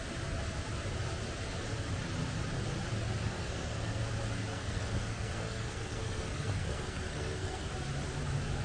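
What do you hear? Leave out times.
Steady rush of falling water from the HSBC Rain Vortex, an indoor waterfall dropping about 40 metres from the roof into a pool.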